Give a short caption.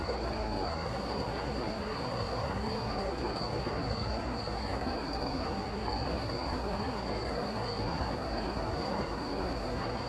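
Crickets chirping: a steady high trill over an even background hiss.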